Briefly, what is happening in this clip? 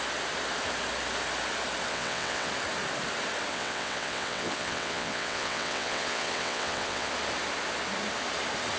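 Rough surf breaking: a steady, unbroken rush of waves.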